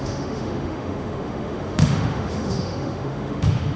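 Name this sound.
basketball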